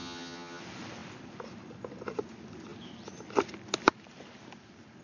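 A carbon-steel bushcraft knife handled and slid into its leather sheath: a few light clicks, then sharper clicks about three and a half to four seconds in as the blade goes into the sheath.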